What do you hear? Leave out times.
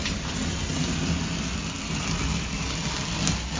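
Blue painter's tape being peeled off a freshly painted wall: a faint crackling peel.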